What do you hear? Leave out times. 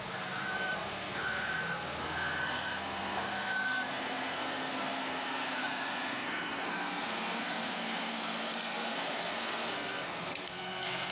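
Fire engines' diesel engines running as the trucks move along the road.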